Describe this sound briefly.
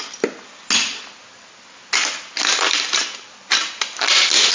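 Shards of a plastic model kit car cracking and crunching under Timberland boots as they stomp and grind them into a board.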